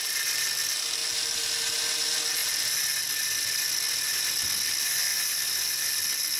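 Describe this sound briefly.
Angle grinder with a thin cut-off disc cutting a lengthwise groove into the thread of an old steel head bolt held in a vise, making a thread-cleaning bolt for the engine block's head-bolt holes. A steady high-pitched whine whose tone shifts a few times as the disc bites into the steel and eases off.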